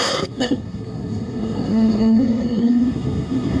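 A man clears his throat and coughs twice, then a tram's steady electric hum, swelling a little in the middle.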